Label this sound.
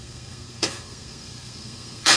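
crack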